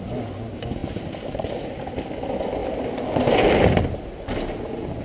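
Downhill mountain bike riding past close by, its tyres running over dirt and a wooden log ramp. The noise builds and is loudest about three and a half seconds in, then falls away.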